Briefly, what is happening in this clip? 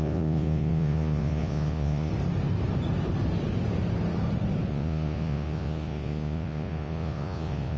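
Street traffic passing close by: motorcycles, scooters and cars driving past with a steady mix of engine and tyre noise.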